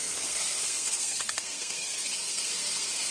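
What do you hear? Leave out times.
CNC metal spinning machine forming a sheet-metal workpiece: the spinning metal under the pressing roller makes a steady high hiss, with the machine running underneath.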